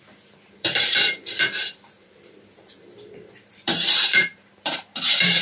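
Metal spoon scraping and clinking across a large stainless steel plate, scooping up scattered grains of rice, in several short scrapes with pauses between them.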